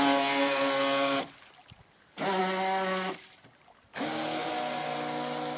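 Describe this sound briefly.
Radio-controlled model boat's motor revving up in three bursts.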